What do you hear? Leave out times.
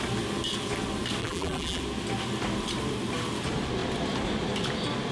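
Lamb offal and dried chillies sizzling in a hot wok while a metal ladle stirs and scrapes through them, with a few sharp clinks of the ladle against the wok.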